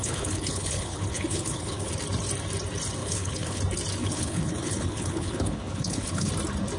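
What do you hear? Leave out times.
Kitchen tap running steadily into a sink while potatoes are peeled by hand with a knife, with a few faint clicks and scrapes.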